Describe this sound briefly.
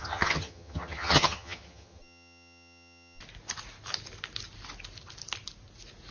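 Fluffy slime being pulled out of plastic molds and pressed by hand, giving irregular sticky clicking and crackling.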